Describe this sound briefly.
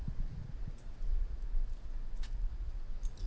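Low, continuous rumble of wind and handling on a handheld camera's microphone, with a few light metallic jingles and clicks scattered through it.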